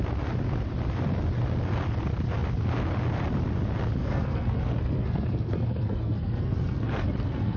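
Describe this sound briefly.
Heavy wind buffeting the microphone of a motorcycle at riding speed, gusting constantly. Underneath is a steady low rumble from the 2015 Yamaha FZ6R and the road.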